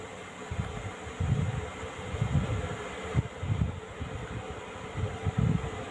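A steady mechanical hum, like a running fan, with irregular low rumbling swells, like air buffeting the microphone.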